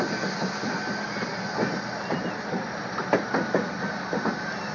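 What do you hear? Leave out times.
Union Pacific 4014 Big Boy 4-8-8-4 steam locomotive rolling slowly while being towed dead along temporary panel track. Its wheels and running gear give irregular clanks and knocks.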